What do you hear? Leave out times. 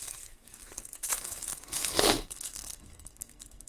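Plastic packaging and a soft clear plastic phone case crinkling and rustling as they are handled.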